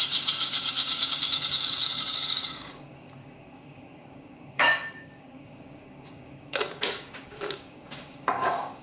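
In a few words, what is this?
spice grinder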